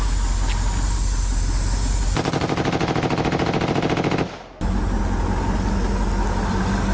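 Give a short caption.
Russian military cargo truck's engine running steadily while the truck sits stopped.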